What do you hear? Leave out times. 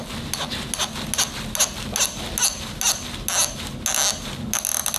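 Mallet tapping a femoral ligament-tape anchor's inserter to knock the anchor into its drilled hole in bone.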